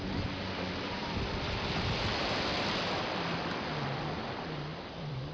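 Loud rushing of wind and sea water on the microphone, swelling around the middle, with a low motor hum underneath whose pitch dips over and over near the end.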